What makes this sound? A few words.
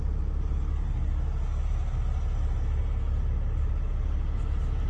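truck engine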